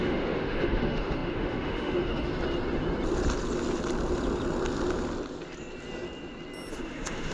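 Mountain bike riding along a gravel and dirt path: a steady rushing noise of tyres rolling over the gravel, easing off for a second or two about five and a half seconds in.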